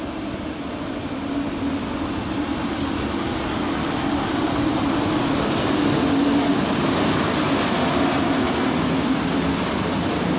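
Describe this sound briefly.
An electric locomotive hauling double-deck regional coaches comes along the platform and passes close by, with a steady low hum and rolling rail noise. The sound grows steadily louder as the train nears.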